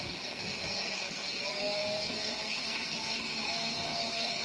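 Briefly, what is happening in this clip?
Two small yellow plastic DC gear motors spinning their wheels under PWM speed control.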